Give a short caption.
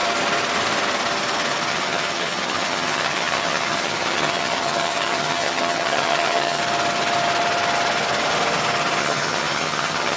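Sikorsky S-61N helicopter heard from inside the cockpit in flight: the steady drone of its twin turboshaft engines and rotor drive.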